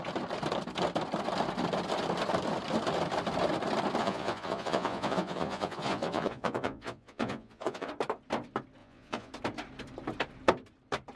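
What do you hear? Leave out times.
Hail drumming densely on a vehicle's roof and windscreen, heard from inside.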